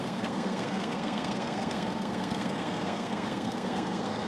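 Oxyacetylene torch flame hissing steadily against a steel plate, with a faint steady low hum underneath.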